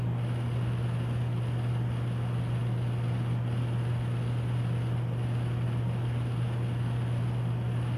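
Steady low electrical-sounding hum with an even hiss over it: constant room background noise, unchanging throughout.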